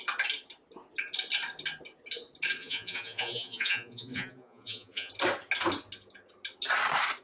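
Hot frying oil in a saucepan crackling and popping irregularly, the last of the moisture from the fried shrimp bubbling off, with one louder burst of hiss near the end.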